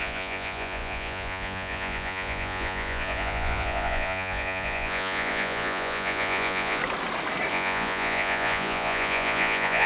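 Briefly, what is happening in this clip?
1/10-scale RC rock bouncer's electric motor (Hobbywing AXE540 brushless) and Wraith transmission whining, the pitch wavering up and down with the throttle.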